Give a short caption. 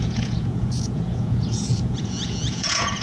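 Quarter-inch Matco indexable hand ratchet clicking in short runs as bolts on the fog-light brackets are worked loose, with scattered metal clinks and knocks of tools against the steel ram guard.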